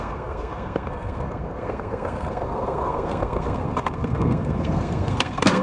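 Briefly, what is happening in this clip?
Skateboard wheels rolling on smooth concrete, with sharp wooden clacks of the board popping and landing.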